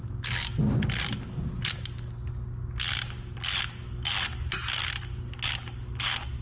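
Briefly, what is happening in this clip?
Hand ratchet clicking in repeated strokes as it turns the bolt of a seal installer, pressing a new camshaft oil seal into a Mazda Miata 1.6 cylinder head.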